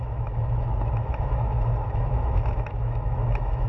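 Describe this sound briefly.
Steady wind buffeting and rolling vibration picked up by a handlebar-mounted GoPro Hero 4 on a moving bicycle. The heavy low rumble is broken by a few sharp knocks as the bike jolts over bumps in the concrete path.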